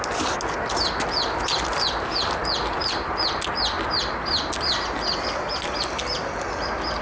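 Chicks peeping in a steady series of short, high, falling notes, about two or three a second, with scattered soft clicks of chewing close by.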